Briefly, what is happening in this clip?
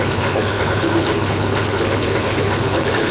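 Domestic cat chewing and smacking chunks of wet cat food from a plastic bowl: a run of small irregular wet clicks, over a steady low hum.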